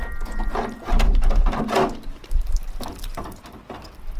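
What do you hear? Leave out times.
Rainwater trickling and dripping at the foot of a house downspout, with irregular clicks and knocks as the downspout sections and a plastic leaf filter are handled and fitted together.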